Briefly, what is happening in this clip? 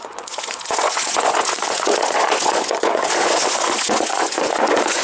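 Hand stirring and scooping wrapped candies in a cardboard box: continuous crinkling and rustling of foil and cellophane wrappers as the sweets slide and drop, with a few short lulls.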